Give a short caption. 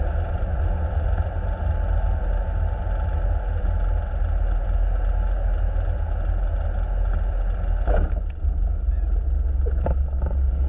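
Light sport aircraft's engine and propeller heard from inside the cockpit, a steady loud drone mixed with airflow noise on a landing approach.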